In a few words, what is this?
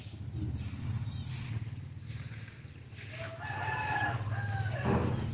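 bird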